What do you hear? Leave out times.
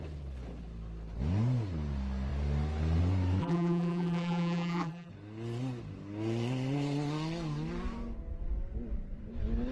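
Rally car engines revving hard up and down through the gears as cars pass one after another.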